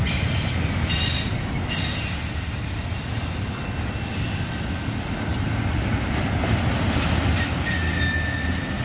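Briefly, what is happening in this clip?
Double-stack intermodal freight cars rolling past on steel wheels: a steady low rumble of wheels on rail. Thin high wheel squeal comes and goes over it, and scattered sharp clacks ring out as the cars pass.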